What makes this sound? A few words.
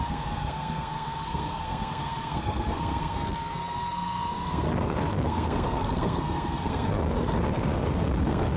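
drone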